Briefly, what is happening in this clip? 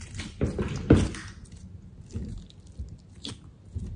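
Soft modelling clay being pressed and peeled out of a clear plastic compartment tray, with irregular crackling and clicking from the plastic and squishing from the clay.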